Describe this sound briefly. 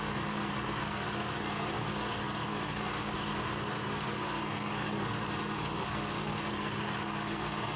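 Generator engine running steadily, a constant loud drone that does not change.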